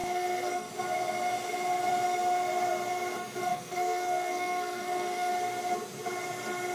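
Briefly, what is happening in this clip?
CNC router's spindle whining steadily as the bit engraves into an MDF board, with the stepper motors whirring and changing pitch as the head moves.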